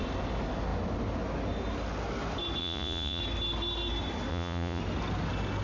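Steady low rumble of a tram and street traffic. About two seconds in, a thin high-pitched tone sounds for about a second and a half.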